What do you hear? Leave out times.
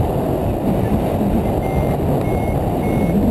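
Loud wind rushing over the microphone of a hang glider in flight.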